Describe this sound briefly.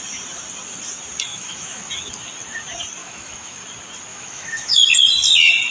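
Small birds chirping.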